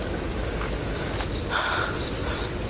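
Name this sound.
breathing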